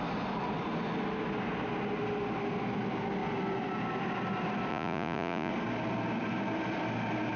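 Kintetsu electric train pulling into an underground station platform, running loudly and slowing, with several whining tones that slowly drop in pitch.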